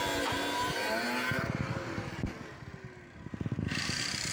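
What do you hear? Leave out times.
Angle grinder cutting exhaust metal, its whine wavering in pitch under load.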